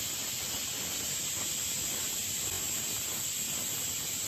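Stovetop pressure cooker whistling: steam jets out past the weight valve in a steady, loud, high-pitched hiss, the venting that marks the cooker at full pressure.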